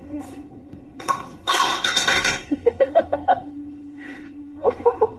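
Black pug puppy giving short, high yips in quick runs: a loud rough bark about one and a half seconds in, then a string of yips climbing in pitch, and another quick string near the end, over a faint steady hum.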